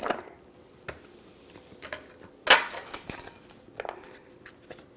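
Quartered onion pieces being set down in an aluminium roasting pan: a handful of short knocks and rustles, the loudest about two and a half seconds in.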